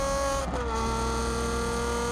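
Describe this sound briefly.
Lamborghini Aventador SVJ's naturally aspirated V12 through a Gintani F1-style exhaust, accelerating with a high-pitched wail.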